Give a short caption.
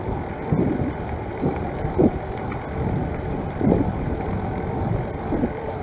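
Wind and road noise on a handlebar-mounted camera while riding a bicycle.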